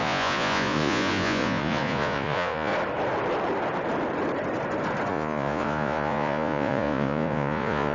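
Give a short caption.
RAF Tornado ADV's twin RB199 turbofan engines roaring as the jet passes low and climbs away.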